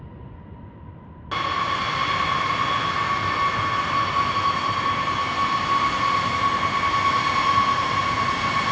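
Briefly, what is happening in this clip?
B-52 Stratofortress jet engines whining as the bomber rolls along the runway close by: a loud steady whine of several even tones over a rushing hiss.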